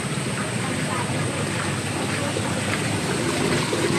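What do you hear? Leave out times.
Steady trickling of water: the nutrient solution running through the PVC channel pipes of a hydroponic tomato system, with a thin steady high tone above it.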